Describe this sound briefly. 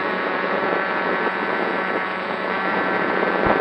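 Multirotor drone's electric motors and propellers whining in flight, heard from the camera mounted on the drone itself.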